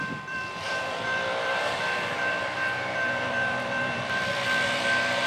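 Approaching diesel freight train led by a GE ES44AC locomotive, its engine rumble growing gradually louder, with a steady high tone held throughout.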